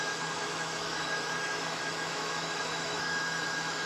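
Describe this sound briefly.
KitchenAid Professional stand mixer running on high, its wire whisk beating egg whites into meringue: a steady motor whine with several fixed tones.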